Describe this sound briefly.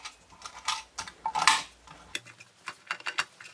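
Small metal parts of a restored toy dump truck and trailer clinking and clicking as they are handled and fitted together. Many light taps and clicks.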